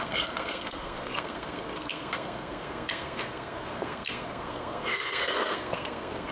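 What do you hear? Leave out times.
Close-miked eating of creamy pasta: steady chewing with small wet mouth clicks.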